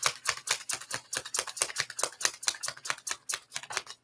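Tarot deck being shuffled by hand: a fast run of card clicks and slaps, about seven or eight a second, stopping right at the end.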